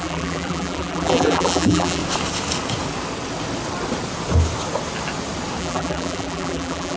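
A cat playing indoors, knocking against things: a short clatter of knocks and rustling about a second in, then one soft thump about three seconds later, over quiet room tone.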